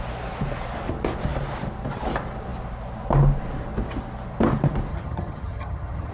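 Cardboard motherboard boxes handled on a wooden tabletop: light rustling and scraping, a loud dull thud about three seconds in as a box is set down, then two sharper knocks about a second later.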